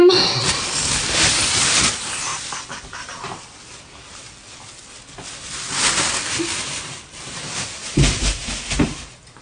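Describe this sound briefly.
Plastic shopping bags rustling and crinkling as items are handled and dug through, with small knocks and short mumbled bits of voice between.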